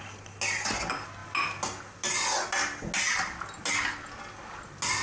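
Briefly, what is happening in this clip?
A metal spoon scraping and clinking against a metal kadhai, stirring peanuts, almonds and cashews as they fry in ghee, in a series of irregular strokes.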